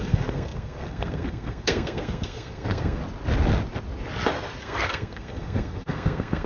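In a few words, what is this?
baking sheet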